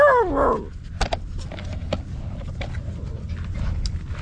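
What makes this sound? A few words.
puppy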